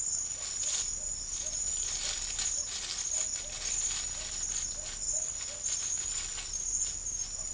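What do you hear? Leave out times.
Steady, high-pitched chorus of night insects, with a soft low note repeated in short quick series again and again, and scattered rustling in the vegetation.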